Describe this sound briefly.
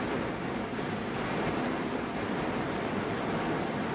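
Heavy rain falling steadily, heard from inside a car's cabin as an even hiss on the roof and windows.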